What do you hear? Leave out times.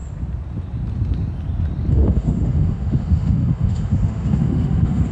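Street ambience picked up by a phone microphone while walking: an uneven low rumble of wind buffeting the microphone.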